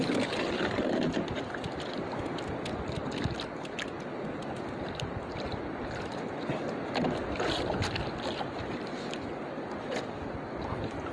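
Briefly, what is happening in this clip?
Water lapping against the hull of a small wooden canoe at sea.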